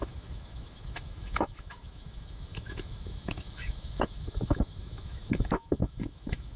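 Irregular metal clicks and clinks as gears and a thin tool are handled inside an open riding-mower transmission case, the sharpest knock a little before six seconds in.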